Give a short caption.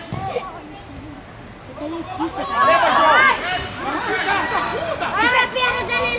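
Several voices, high like children's, shouting and calling over one another during a football game.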